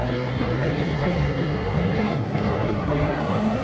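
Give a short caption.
Drag-racing V8 engines revving over and over, the pitch rising and falling in repeated surges, from the Ford Falcon XR8 ute and the car beside it, with tyre squeal as the XR8 spins its rear tyres in a burnout.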